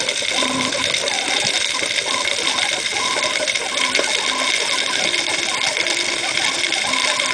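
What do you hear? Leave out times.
Underwater sound picked up by a camera in a waterproof housing.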